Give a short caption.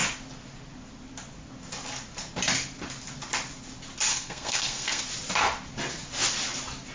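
Foil trading-card pack wrappers crinkling and tearing open, with cards and wrappers being handled in irregular rustling bursts.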